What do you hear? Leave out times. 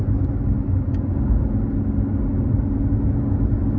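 2003 Aston Martin Vanquish's 5.9-litre V12 engine heard from inside the cabin while driving.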